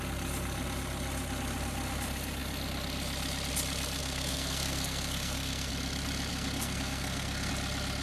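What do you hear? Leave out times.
Bobcat S185 skid steer's diesel engine idling steadily.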